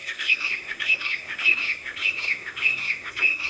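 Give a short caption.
Grey francolin calling.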